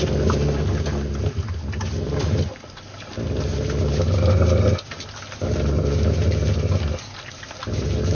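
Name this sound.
dog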